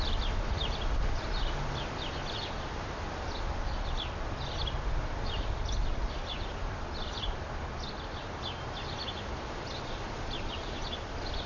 Emerald Dove Dr, Santa Clarita, CA, USA - Birds & Wind
From the backyard. A stereo mic and two mono mics mixed together.